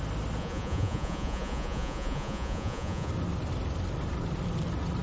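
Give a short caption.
Citabria light plane's piston engine and propeller running loud and steady, heard close up from the engine cowling as the plane rolls along a grass runway.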